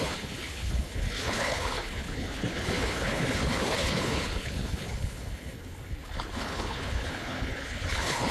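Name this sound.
ocean waves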